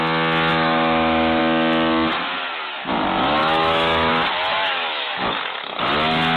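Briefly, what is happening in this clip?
Corded electric demolition hammer chiselling through floor tile and concrete to open up to a leaking water pipe.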